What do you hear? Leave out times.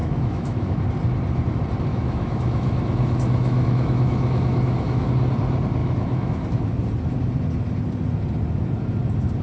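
Running sound of a 1998 Hino Blue Ribbon KC-HU3KMCA city bus.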